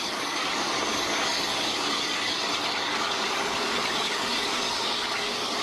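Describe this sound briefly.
Preserved diesel-hydraulic locomotive running along the line, heard from its cab window: steady engine noise mixed with rushing wind and wheel-on-rail noise.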